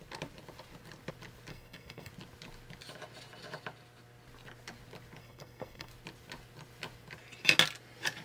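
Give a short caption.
Small assembly noises: a hand screwdriver driving small screws through a plastic battery holder and 3D-printed mounts into a wooden base, with scattered clicks, taps and scrapes.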